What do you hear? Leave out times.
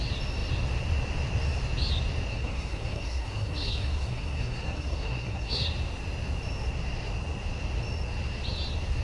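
Outdoor ambience.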